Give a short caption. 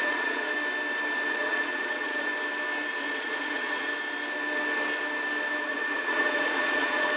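Powermatic table saw running steadily with a high whine over a steady rushing noise.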